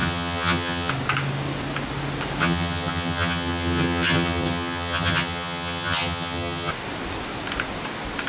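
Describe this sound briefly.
Gearbox of a 1981 Yamaha SR250, open and turned by hand: scattered metallic clicks as the gears are shifted and the shaft is spun.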